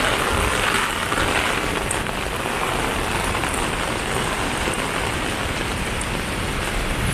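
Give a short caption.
Heavy rain pattering on pavement and on an umbrella overhead, a steady hiss that swells louder a couple of times.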